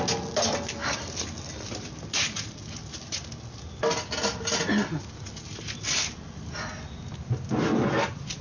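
Lit charcoal briquettes clattering out of a metal chimney starter onto the grill grate at the start, followed by scattered metal clinks and knocks.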